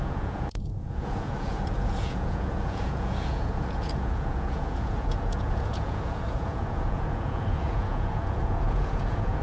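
Steady low rumble of road and engine noise inside the cabin of a pickup truck driving along a road, with a brief sharp dip in the sound a little under a second in.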